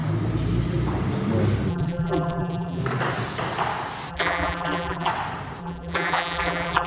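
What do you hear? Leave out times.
Table tennis ball clicking back and forth off the bats and the table in rallies, with voices alongside.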